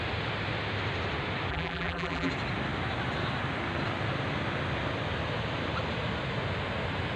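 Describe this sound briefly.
Steady rushing of water pouring through a dam's open spillway gates and churning in the river below.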